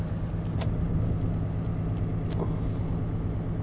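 Steady engine and road drone inside a moving pickup truck's cab, with a couple of faint clicks.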